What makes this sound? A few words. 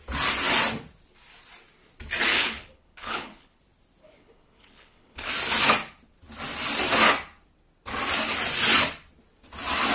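plastering trowel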